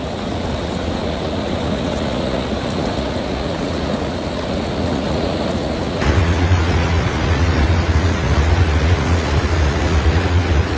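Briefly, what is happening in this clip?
Muddy floodwater rushing and pouring, a steady noise of fast-moving water.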